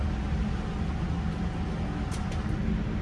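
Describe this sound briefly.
Steady low rumbling noise with a faint hiss above it, even in level throughout.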